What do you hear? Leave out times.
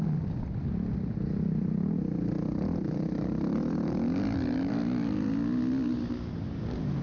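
Motocross dirt bike engine revving hard, its pitch climbing and falling again and again as the throttle is worked.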